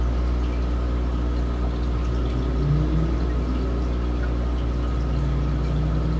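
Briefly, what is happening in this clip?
Aquarium filter running: a steady low motor hum with faint trickling, dripping water.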